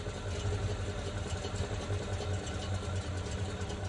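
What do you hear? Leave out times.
Old pickup truck's engine running steadily, heard from under the truck at the flywheel.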